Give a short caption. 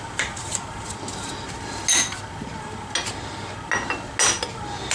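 A milling machine's spindle motor spins down with falling pitch.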